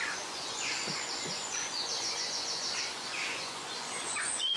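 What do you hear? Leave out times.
Dawn chorus of wild birds: several birds chirping and trilling together.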